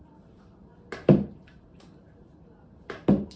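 Sharp knocks in pairs, the two hits about a fifth of a second apart, coming twice, about two seconds apart, each with a short ring after it.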